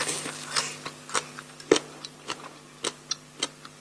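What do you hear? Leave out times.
Close-miked eating: irregular crisp crunches and wet chewing as mouthfuls of papaya salad and raw vegetables are bitten and chewed.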